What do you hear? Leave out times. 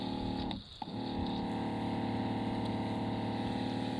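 Portable battery-powered pressure washer with a built-in water tank, its electric pump humming steadily as water sprays from the hand gun.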